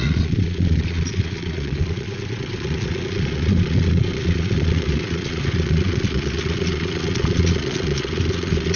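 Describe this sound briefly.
Cattle mooing.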